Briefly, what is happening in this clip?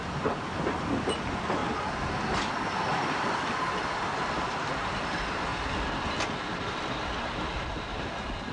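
Steam locomotive running past at close range: a steady mechanical noise with sharp clicks of its wheels over rail joints and points.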